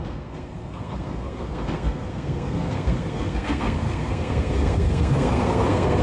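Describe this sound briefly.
Tobu 500-series Revaty limited express passing through the station without stopping, its wheels clattering over the rail joints.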